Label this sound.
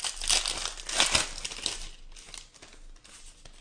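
card pack wrapper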